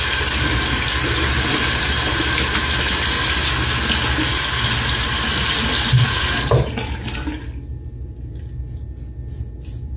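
Tap running into a sink for about seven seconds, with one knock near the end, then shut off. After that, faint short scraping strokes of a double-edge safety razor (the 'Merica razor with a Dorco blade) across lathered stubble on the cheek, about three a second.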